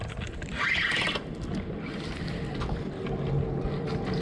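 Water lapping and sloshing around a kayak beside a bridge piling, with scattered small ticks of handling and a brief louder rush about a second in, as a hooked sheepshead is brought up.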